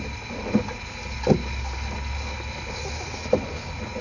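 Four short, dull knocks as a felt-lined window weatherstrip is pressed and snapped onto the top edge of a car's rear door, over a steady low hum.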